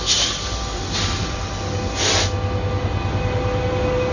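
Metrolink commuter train's bilevel coaches rolling slowly past, with three short bursts of air hiss in the first two and a half seconds. A low engine rumble grows toward the end as the F125 diesel locomotive draws near.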